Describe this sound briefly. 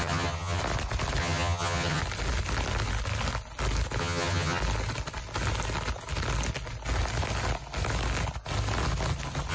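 Steady heavy rain falling on trees and grass, an even hiss with a low rumble underneath.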